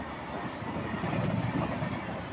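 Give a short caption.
Passenger coaches of an express train passing at speed: a continuous rumble and clatter of wheels on the rails that swells and eases in waves.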